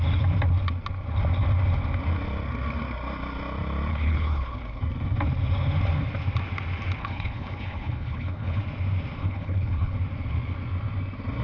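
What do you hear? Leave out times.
Dirt bike engine running under way across bare rock, picked up by a helmet-mounted camera.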